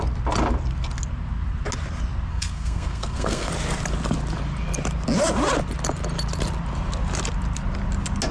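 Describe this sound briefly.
Scattered short metallic clinks and rattles of hands and tools working on a condenser's capacitor wiring, over a steady low hum.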